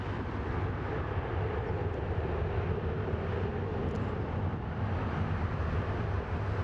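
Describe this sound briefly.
Jet engines of a Boeing 737-800 airliner at takeoff power as it rolls down the runway.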